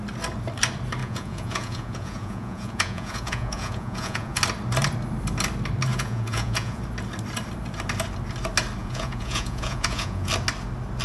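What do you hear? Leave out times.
Light, irregular metallic clicks and ticks from a hand wrench working a screw on a motorcycle's front sprocket cover during reassembly, over a steady low hum.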